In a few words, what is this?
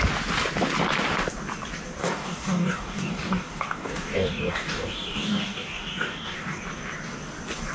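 footsteps, birds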